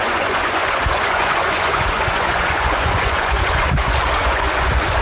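Shallow stream water flowing and babbling over stones, a steady fairly quiet rush, with a single low thump about four seconds in.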